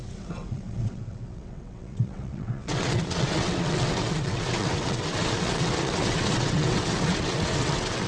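Low rumble of the storm, then about three seconds in heavy rain starts suddenly and goes on as a loud, steady hiss over a continuing low rumble.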